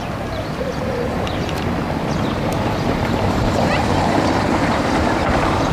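Outdoor harbour ambience: wind buffeting the microphone over a steady low rumble, with faint distant voices, growing louder about halfway through.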